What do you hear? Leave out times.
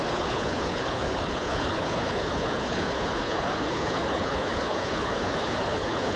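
Steady rushing of wind and the ferry's churning wake, heard from the deck of a moving ferry, with wind buffeting the camcorder microphone.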